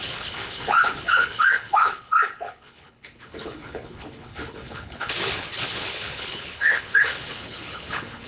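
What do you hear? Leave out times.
German Shorthaired Pointer puppies crunching dry kibble and jostling around a shared feeding pan.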